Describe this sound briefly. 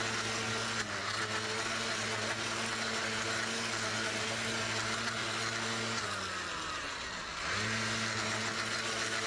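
Husqvarna 500-series battery blade edger running steadily, its electric motor whining over the hiss of the blade cutting the grass edge along a concrete sidewalk.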